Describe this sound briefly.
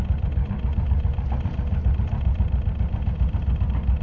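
A sailboat's inboard diesel engine running steadily as a deep, even rumble.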